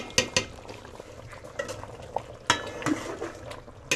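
A metal ladle stirring chicken karahi in a metal cooking pot: it clinks and scrapes against the pot three times in the first second, again nearly three seconds in, and once near the end. A faint sizzle of the tomato-and-chicken masala frying runs underneath.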